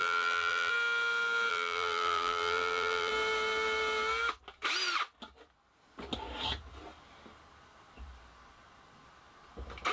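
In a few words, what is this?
power tools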